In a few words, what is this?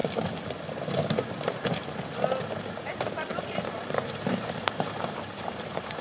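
car engine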